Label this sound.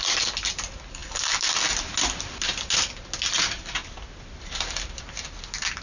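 plastic wrapping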